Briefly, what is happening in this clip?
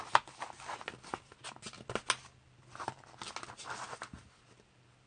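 Pages of a comic book being turned and handled.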